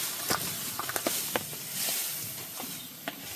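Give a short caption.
A bundle of dry thatching grass rustling and hissing as a person carries it on their back, with footsteps and snapping twigs on dry leaf litter.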